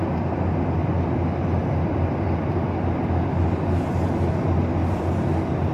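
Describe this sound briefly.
Steady, even drone of a jet airliner's engines and airflow heard inside the cabin in cruise flight.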